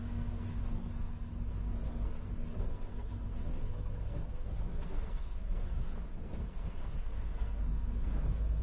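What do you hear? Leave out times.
Inside a Solaris Urbino IV 12 city bus on the move: a steady low drivetrain hum and road rumble. The hum shifts in pitch a few times as the bus changes speed.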